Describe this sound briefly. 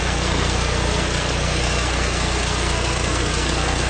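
Woodland Mills HM126 portable bandsaw mill running, its 14 hp engine held steady while the band blade rips through a white cedar slab.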